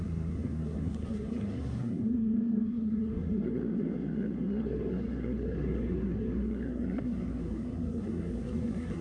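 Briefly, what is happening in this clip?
Can-Am Renegade 800 ATV's V-twin engine running under way.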